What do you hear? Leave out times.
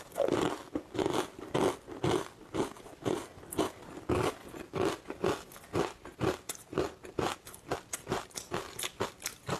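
Close-miked biting and chewing of carbonated ice cubes coated in matcha powder: crisp, irregular crunches in repeated bouts as the ice is bitten off and chewed.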